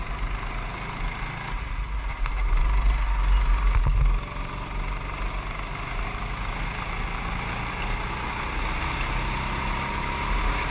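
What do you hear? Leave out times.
Go-kart engine running at speed, heard from a camera riding on the kart.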